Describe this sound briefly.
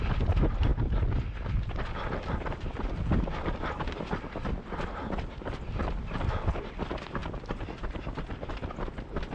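Running footsteps, a quick run of sharp footfalls on a tarmac road, over a rumble of wind on the microphone.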